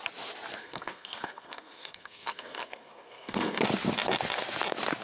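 Handling noise from a concealed camera: hands and clothing rubbing and knocking right against its microphone, scattered clicks and rustles, growing louder a little past halfway.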